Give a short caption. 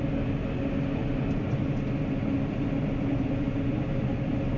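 New Holland tractor's diesel engine running steadily while pushing snow with a front-mounted Hauer plow blade.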